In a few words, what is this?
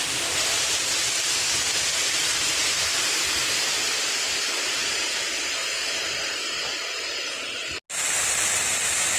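hiss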